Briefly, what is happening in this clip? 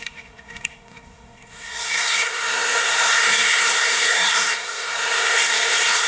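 Handheld rotary tool spinning a small diamond burr against the steel end of an old Swiss Army knife.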